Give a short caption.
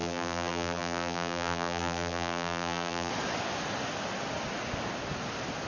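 Caribbean Sea surf breaking on a rocky shore.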